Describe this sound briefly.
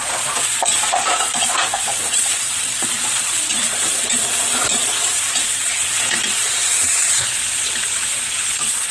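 Sliced bitter gourd (ampalaya) sizzling in a hot pan as it is stir-fried, a steady hiss.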